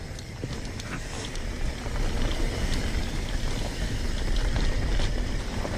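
A mountain bike rolls fast down a dirt singletrack, with wind rushing over the camera microphone in a deep rumble, tyre noise on the packed dirt, and faint ticks and rattles from the bike.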